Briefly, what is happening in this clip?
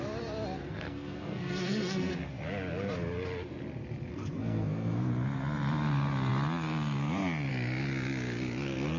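Motocross dirt bike engines revving up and down as they are ridden round the track, the pitch rising and dropping over and over with throttle and gear changes.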